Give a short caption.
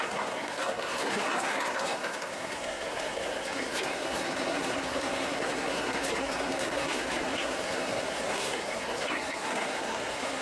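GAZ-63 truck's six-cylinder side-valve engine running steadily, with many short clicks and rattles.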